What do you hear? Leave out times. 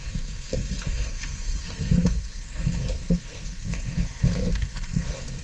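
Shallow seawater sloshing and lapping around a half-submerged GoPro camera's dome housing: a steady low rumble with many scattered crackles and ticks.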